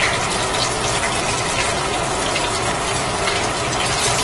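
Sea robin head and bone pieces sizzling in hot oil in a pan, a steady hiss with faint crackles: the bones being seared to build the base of a fish stock.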